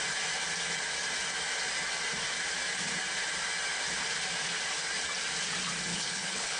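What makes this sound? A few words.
water faucet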